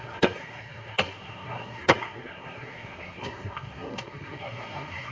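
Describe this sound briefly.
A butcher's cleaver chopping pork on a wooden table.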